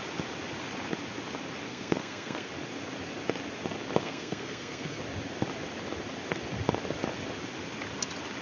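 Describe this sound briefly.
Heavy tropical rain falling steadily, a dense even hiss, with scattered louder drops knocking sharply on nearby surfaces now and then.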